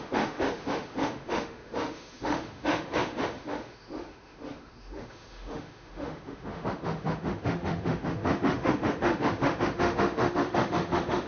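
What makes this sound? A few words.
steam locomotive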